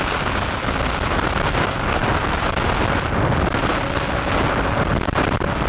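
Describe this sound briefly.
Wind buffeting the microphone of a bike-mounted action camera while riding at speed on a paved road: a loud, steady rushing roar with constant crackle.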